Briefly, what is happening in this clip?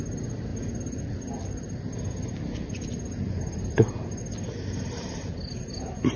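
Insects chirring in a steady high-pitched drone, over a faint low background hum.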